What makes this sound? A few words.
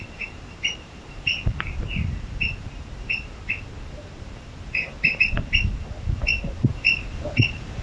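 bird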